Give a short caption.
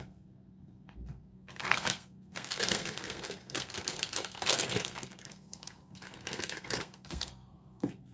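Crinkling and rustling of something being handled, in two long stretches, with scattered clicks and light knocks in between.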